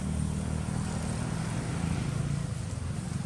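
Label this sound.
vehicle engine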